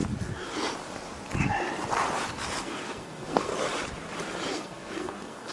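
A tree climber's clothing and gear scraping and rustling against rough tree bark, with irregular knocks and two heavier bumps, one near the start and one about one and a half seconds in.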